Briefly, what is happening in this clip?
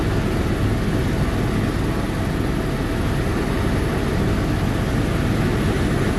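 Tour helicopter's engine and rotor running steadily in cruising flight, a constant heavy drone with a faint steady whine over it.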